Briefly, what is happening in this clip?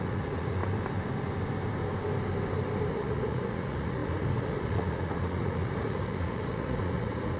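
Air rushing past an LS4 glider's cockpit on final approach.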